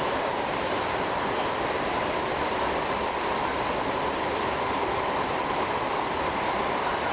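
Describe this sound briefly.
Singapore MRT train running, heard from inside the carriage: a steady, even drone of wheels on rail and traction motors.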